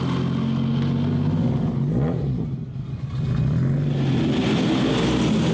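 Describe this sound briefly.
Modified drift car engines running at low revs, a steady deep engine note with small rises and falls in pitch.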